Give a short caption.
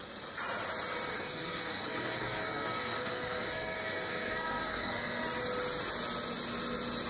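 Steady electrical hum of a powered-up CNC vertical machining center and its cabinets.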